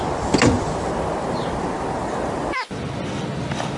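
A cat leaping off the plastic lid of a garden water butt: a short scuffing push-off at the start, then one sharp thump a little over half a second in as it lands.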